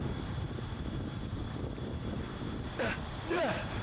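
Steady low rumble with a faint high whine, typical of a camera drone's propellers hovering close by. A voice calls out briefly twice about three seconds in.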